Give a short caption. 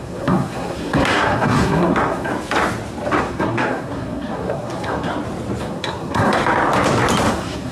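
Foosball table in play: irregular sharp clacks and bangs of the ball being struck and the rods knocking, coming in small clusters.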